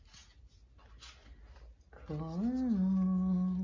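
A woman's voice gives one long, drawn-out "Oh" about one and a half seconds in. Its pitch rises and falls, then it is held level to the end. Before it there are only a few faint, soft rustles.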